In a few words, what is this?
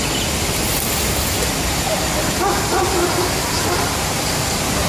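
animal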